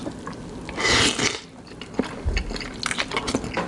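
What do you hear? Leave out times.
Close-up eating sounds: instant noodles slurped in several hissing pulls, with wet mouth sounds and the clicks and scrapes of a wooden spoon and fork on a plate.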